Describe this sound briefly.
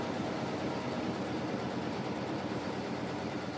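Scania L94UD single-deck bus's diesel engine and ZF automatic gearbox, heard from inside the saloon while the bus is driving.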